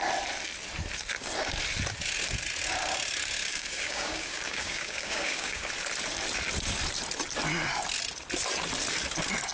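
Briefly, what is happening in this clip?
Mountain bike riding over a rocky trail: tyres crunching on gravel and stone, with the bike clattering and rattling over rocks in many quick knocks.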